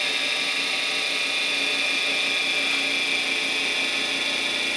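Charnwood W824P midi lathe's motor and spindle running with a steady whine that slowly sinks as the spindle slows from about 1970 to 1850 RPM. The motor is losing speed on its own, the sign of a faulty speed-control module.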